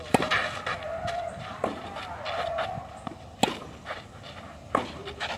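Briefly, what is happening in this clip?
Tennis rally on a clay court.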